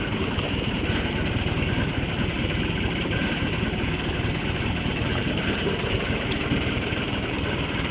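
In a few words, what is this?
boat engine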